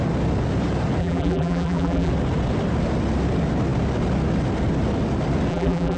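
Steady in-flight drone of the Just Aircraft SuperSTOL XL's engine and propeller, blended with an even rush of airflow noise.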